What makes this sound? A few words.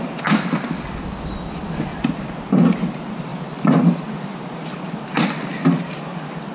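axe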